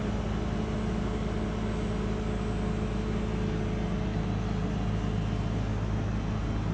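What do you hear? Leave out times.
Bosch inverter heat pump outdoor unit running in its defrost cycle, giving a steady hum with several steady tones. The outdoor fan is stopped, so the running compressor is what is heard.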